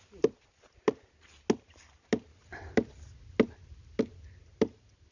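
Steady chopping into a rotting coconut log, nine even blows about two every 1.2 seconds, each a sharp knock with a short ring.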